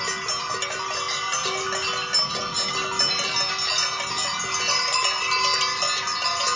Patmos, Liginou, Griechenland - Ziegenherde
ca. 80 Ziegen mit ihren Glocken.
Juni 2002
Patmos, Greece, June 2002